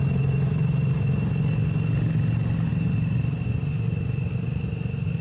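A steady high-pitched insect whine, two thin unchanging tones, over a loud low steady rumble that eases slightly partway through.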